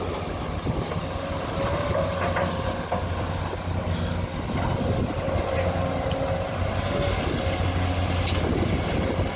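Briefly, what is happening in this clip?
SANY SY215C hydraulic excavator's diesel engine running steadily under load through a dig, swing and dump cycle, with a higher steady whine over the low engine hum. Sharp knocks and clunks come now and then as the bucket digs and drops soil into the dump truck's bed.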